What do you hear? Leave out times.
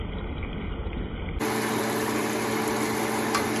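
Steady fan-like hum and hiss over a pan of pork afritada simmering on the stove, with a few faint clicks of a wooden spatula.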